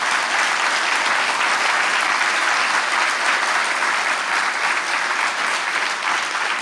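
Lecture audience applauding: many hands clapping together in a steady, dense wash that eases slightly near the end.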